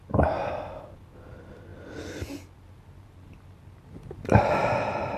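A man sneezing in an allergy attack: two sudden sneezes, one about half a second in and one a little after four and a half seconds, with a breath drawn in between and a quick sniff at the end. He blames the attacks on dust and mold in the house.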